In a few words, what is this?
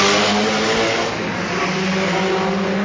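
car engine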